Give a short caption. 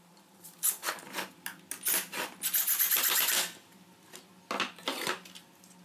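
Workshop handling noises: wooden frame pieces and metal corner clamps knocked, scraped and set down on the bench.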